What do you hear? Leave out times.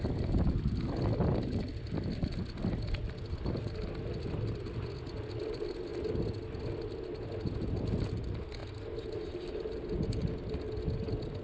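Bicycle rolling along a paved road, with wind buffeting the microphone and a low, uneven road rumble.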